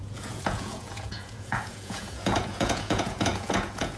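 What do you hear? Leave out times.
Wooden spoon stirring a thick, gloopy fruit dumpling mixture in a stainless steel saucepan.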